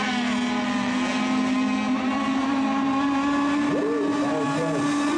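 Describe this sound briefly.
Several radio-controlled racing boats running flat out, giving a steady, high-pitched engine note made of several tones.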